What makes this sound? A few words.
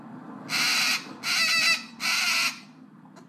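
cockatoo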